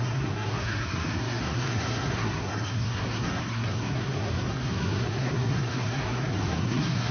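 Steady low rumble of jammed motorbike and scooter traffic, many small engines running close by at walking pace.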